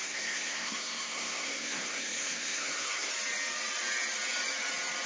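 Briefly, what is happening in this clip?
Horizontal band sawmill running steadily as its blade cuts through a large red incense wood log: a continuous machine whine over a high hiss. The sound shifts abruptly several times, a few of the shifts marked by a sharp click.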